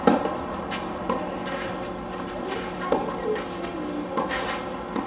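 Tennis serve and rally: a sharp pop of racket on ball about a quarter second in, the loudest, then four more sharp pops of racket hits and ball bounces spaced one to two seconds apart.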